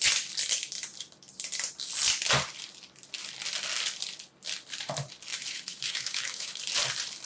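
Clear plastic packaging crinkling and rustling in irregular bursts as it is unwrapped and pulled off a silicone toilet brush by hand.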